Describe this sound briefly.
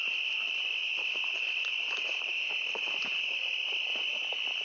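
Night chorus of crickets: a steady, shrill, high-pitched trilling without pause. Over it come footsteps crunching and clicking irregularly on loose rocks and dry grass as someone walks a stony trail.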